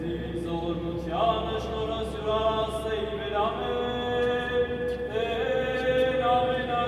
Jerusalem, Israel, Church of Holy Sepulcher - Chanting- Church of the Holy Sepulchre-2
A Zoom recording of the second part of the daily 17:00 pm chanting at the Church of the Holy Sepulchre, Christian Quarter of the Old City of Jerusalem
12 November 2021, 17:17